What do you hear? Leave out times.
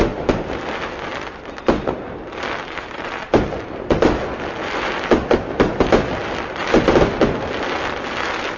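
Fireworks display: aerial shells bursting one after another in quick, irregular succession, sharp bangs over continuous crackling.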